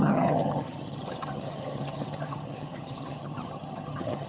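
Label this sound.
dog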